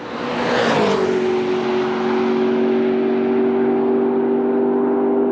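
McLaren MP4-12C's twin-turbo V8 going past at speed: its note drops in pitch about half a second in as the car passes, then holds a steady tone as it pulls away down the straight.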